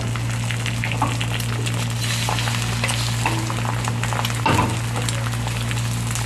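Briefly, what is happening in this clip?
Oil sizzling faintly in a small nonstick frying pan on a gas burner, with a few light clicks and knocks of pan and utensils over a steady low hum.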